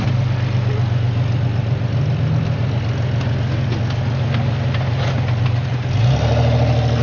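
Off-road vehicle engine running steadily at low revs; its note shifts about six seconds in.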